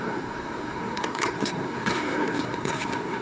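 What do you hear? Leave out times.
Teflon-coated scissors snipping the ends off a narrow paper strip on cardstock: a series of short, scattered snips and clicks.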